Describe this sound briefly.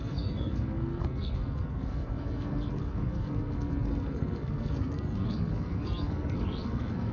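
Outdoor background of steady low rumble, with small birds chirping now and then.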